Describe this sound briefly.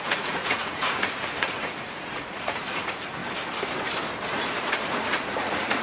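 Freight train rolling past at trackside: a steady rumble and clatter of covered hoppers and boxcars on the rails, with wheel clicks over the rail joints.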